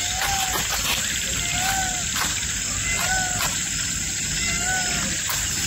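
Evening insect chorus: a steady high-pitched cricket trill, with an animal's short rising-and-falling call repeated about every one and a half seconds. Several sharp clicks, most in the first second.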